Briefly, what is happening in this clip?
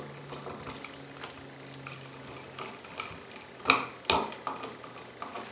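Hand screwdriver turning the mounting screws of a new duplex wall outlet into the electrical box: irregular small metallic clicks and scrapes, bunched into short runs.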